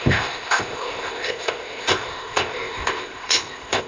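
A spoon stirring pap in a bowl, clinking and knocking against the sides at irregular moments, over the faint sizzle of akara frying in oil.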